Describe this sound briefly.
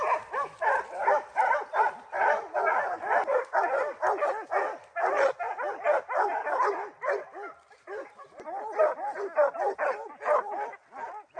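Bear hounds barking treed at a black bear: fast, overlapping barks from several dogs, with some higher yips mixed in.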